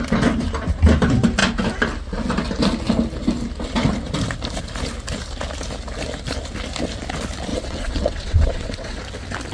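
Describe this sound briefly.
Goats moving over stony gravel.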